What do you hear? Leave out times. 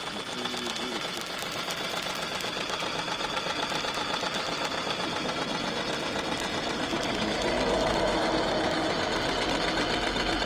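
Märklin 4122/11 live-steam toy engine running fast, its small cylinder and flywheel making a rapid, even mechanical beat.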